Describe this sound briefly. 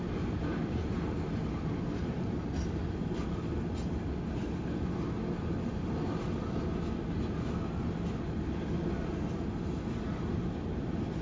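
Freight train cars (tank cars and covered hoppers) rolling past at a grade crossing: a steady rumble and clatter of steel wheels on the rails.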